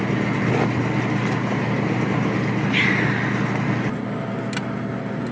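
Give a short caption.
Steady low hum of running rooftop equipment.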